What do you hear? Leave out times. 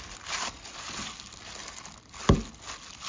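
Plastic cling film crinkling and rustling as hands wrap and handle a ball of gingerbread dough, with many small crackles and a few sharper taps.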